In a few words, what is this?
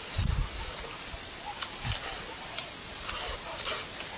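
frying wok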